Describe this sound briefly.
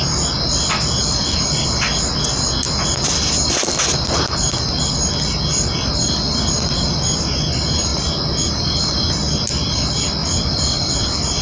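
A steady, high chorus of chirping crickets goes on without a break. It does not come from the camel cricket itself, which cannot chirp. A low rumble sits underneath.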